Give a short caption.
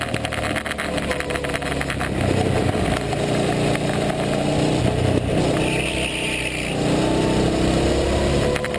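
Go-kart engine running hard beneath the driver through a lap.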